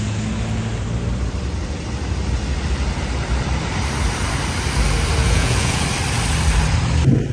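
Road traffic driving through standing floodwater: vehicle engines running under a steady swish of tyres through water, which grows louder through the middle and breaks off suddenly near the end.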